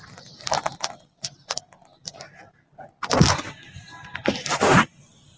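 Irregular rustling and crunching noises, with one louder thump about three seconds in and another short cluster of rustles near five seconds; after that only a faint steady high hiss.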